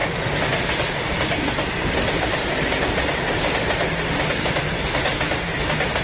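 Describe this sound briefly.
Long freight train of open-top wagons rolling past close by, its wheels clattering over the rail joints in a steady run of beats.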